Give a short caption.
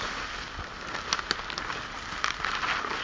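Footsteps crunching through dry grass and brush, with leaves and twigs crackling and clothing rustling in an irregular pattern.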